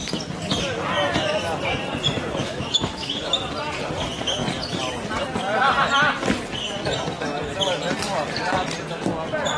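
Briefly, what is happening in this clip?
Floorball play: plastic sticks clacking on the ball and the court, the ball knocking on the floor tiles and boards, and players' footsteps. Players shout and call throughout.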